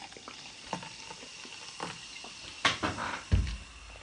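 The tail of orange soda pouring into a glass, then faint clicks and small ticks of hands picking at food on a plate, with a dull thump about three and a half seconds in.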